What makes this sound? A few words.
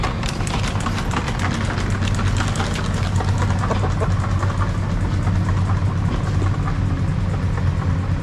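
rooster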